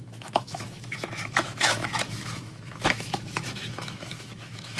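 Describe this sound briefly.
Clear plastic shrink wrap on a small cardboard box being cut along the edge with a blade and peeled off, crinkling and tearing in irregular bursts with sharp little clicks.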